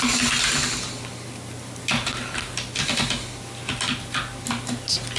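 Keystrokes on a computer keyboard, a few faint clicks at an uneven, unhurried pace beginning about two seconds in, over a faint low hum.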